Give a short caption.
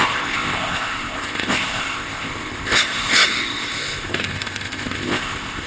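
Dirt bike engine heard close up from on board during freestyle stunt riding, revving up and falling back again and again. Sharp knocks and clatter from the bike come through.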